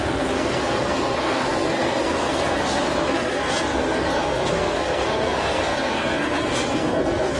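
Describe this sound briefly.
Freight cars rolling past.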